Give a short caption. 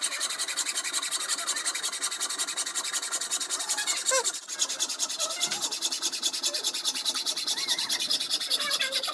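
Hand hacksaw sawing through a thin wooden strip clamped in a vise: quick back-and-forth strokes, each a rasping scrape.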